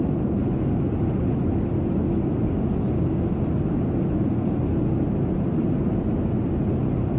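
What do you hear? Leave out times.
Steady, low cabin noise of a Boeing 737-700 in flight: its CFM56-7B turbofan engines and the rushing air, heard from a window seat over the wing.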